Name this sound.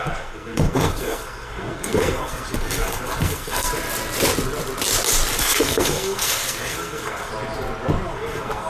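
shrink-wrap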